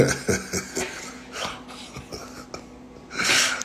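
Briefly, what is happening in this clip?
A man coughing and breathing.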